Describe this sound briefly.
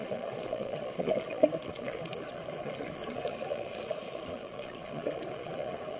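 Scuba diver breathing through a regulator underwater: slow breath cycles, with hissing inhales and exhaled bubbles rising.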